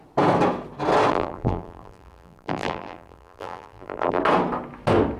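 Blacksmith's tongs and other hand tools being picked through and clattered: about six irregular, loud knocks and clanks.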